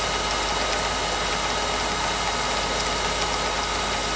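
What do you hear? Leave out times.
BF45 CNC milling machine steadily milling a steel plate with a small end mill, the spindle and cut making a steady mechanical noise with a high whine.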